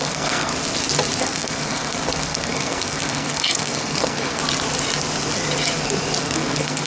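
Potato pancake frying in oil on a griddle, sizzling steadily with scattered crackles and one sharper pop about three seconds in.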